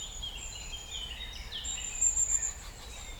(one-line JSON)
{"title": "Königsheide, Berlin - forest ambience at the pond", "date": "2020-05-23 12:00:00", "description": "12:00 drone, wind, Bells, birds, woodpecker", "latitude": "52.45", "longitude": "13.49", "altitude": "38", "timezone": "Europe/Berlin"}